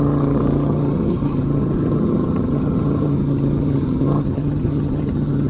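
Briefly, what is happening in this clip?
Harley-Davidson FLHT's Twin Cam V-twin through a Vance & Hines Pro Pipe exhaust, heard from the rider's seat.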